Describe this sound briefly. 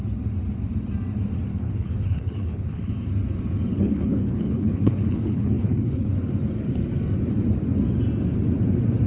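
Automatic car wash machinery heard from inside the car's cabin.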